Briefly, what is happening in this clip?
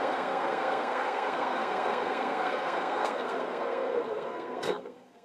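Metal lathe running steadily in reverse at its higher gear ratio, driving the carriage back along the screw with the half-nut still engaged after a thread-cutting pass.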